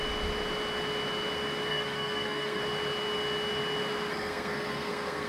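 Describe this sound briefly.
BISSELL SPOTbot handsfree spot cleaner running loud, its suction motor giving a steady rushing noise with a constant whine over it.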